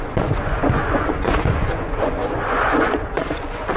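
Aerial firework shells bursting in quick succession: a rapid, irregular series of booms and sharp reports, several a second, over a steady hiss.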